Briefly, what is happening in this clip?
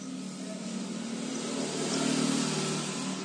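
A motor vehicle passing by.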